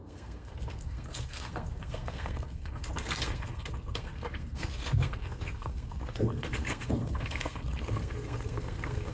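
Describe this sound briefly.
Kabocha squash pieces simmering in a shallow frying pan of sauce, the liquid bubbling with many small crackles and pops.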